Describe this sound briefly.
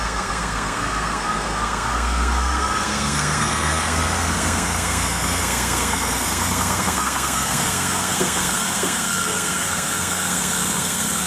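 Class 159 diesel multiple unit pulling away and passing close by.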